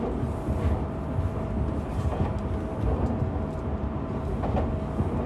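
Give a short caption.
Tokyu 1000 series' Toyo GTO VVVF inverter and traction motors heard from inside the motor car as the train pulls away.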